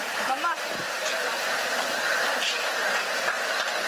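Audience applause with crowd noise, a steady dense clatter of many hands clapping.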